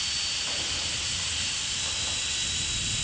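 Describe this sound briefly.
Steady hiss of an electric welding arc, with a faint high whine running through it.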